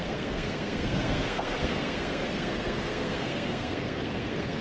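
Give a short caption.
Water pouring over a low concrete weir into a foaming pool: a steady rush of falling water.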